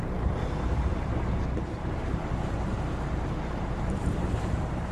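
Fishing boat under way: a steady low engine rumble mixed with wind and water noise.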